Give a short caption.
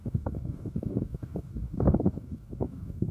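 Wind buffeting the phone's microphone in uneven gusts, a rumbling, irregular blustering on an exposed summit.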